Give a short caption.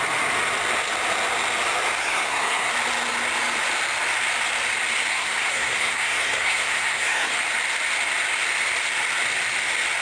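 Model train coaches rolling past close by on model railway track.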